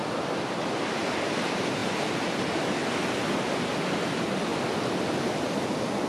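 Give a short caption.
Ocean surf: waves breaking and washing up a sandy beach in a steady rush.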